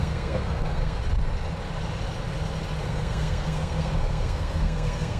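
Joso Line diesel railcar under way, its engine giving a steady low drone with rail noise, heard from inside the driver's cab.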